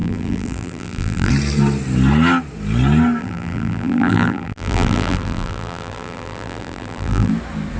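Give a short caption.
Modified off-road jeep's engine revving hard over and over, its pitch swinging up and down as the throttle is worked.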